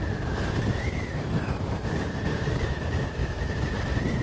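Will Mason T1S electric moped riding along, its motor giving a steady high whine that wavers slightly in pitch. Heavy wind rumble on the microphone from the riding speed.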